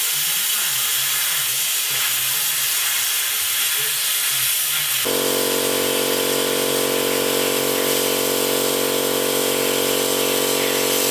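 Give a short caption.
Plasma cutter hissing as it cuts steel plate.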